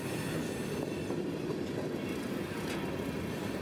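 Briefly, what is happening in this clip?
Freight cars of a CSX train rolling past close by: a steady rumble of steel wheels on the rails.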